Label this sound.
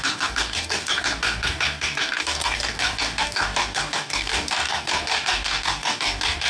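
chopsticks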